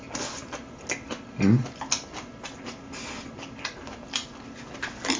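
A person chewing food close to the microphone, with wet mouth sounds and light clicks of chopsticks against food and bowls. A brief vocal sound about one and a half seconds in.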